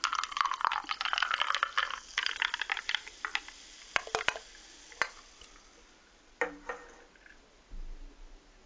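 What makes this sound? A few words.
pouring drink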